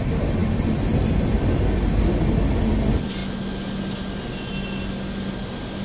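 Running noise of a moving passenger train heard from on board: a steady, loud rumble of wheels on track. About halfway through it drops abruptly to quieter running with a steady low hum.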